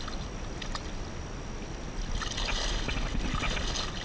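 Large tarpon splashing and thrashing in the water against the side of a kayak as it is held by the jaw: a few small splashes, then a burst of heavier splashing about halfway through.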